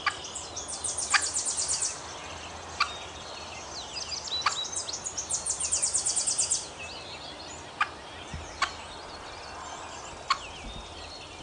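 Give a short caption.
Young wild hen turkey clucking.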